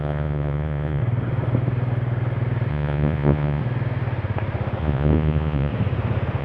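Automatic motor scooter's engine running steadily under way, a constant low hum with road noise.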